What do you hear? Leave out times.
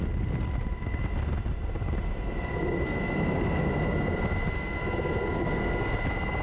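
UH-60 Black Hawk helicopter in flight, heard from inside its open-door cabin: steady, loud rotor and engine noise with a high, constant whine running through it.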